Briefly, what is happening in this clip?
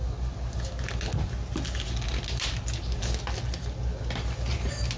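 Drone box packaging being handled: irregular crinkling and tearing of wrapping with scattered clicks and taps.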